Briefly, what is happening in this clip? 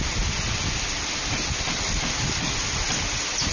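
Heavy rain falling as a steady hiss.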